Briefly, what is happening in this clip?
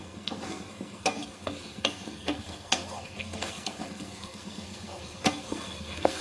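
A spice paste is frying in oil in a kadai and being stirred with a spatula, as the masala is fried down. A soft sizzle runs underneath, with irregular scrapes and knocks of the spatula against the pan.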